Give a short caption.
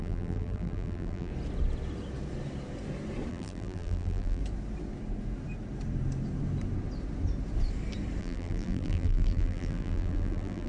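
Steady road noise inside a moving car's cabin: low engine and tyre rumble while driving at road speed.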